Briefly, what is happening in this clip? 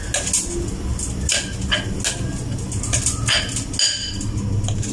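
Metal spoon scraping and clinking against a glass mixing bowl as cake batter is scooped out into a steel pan: many light, irregular clinks.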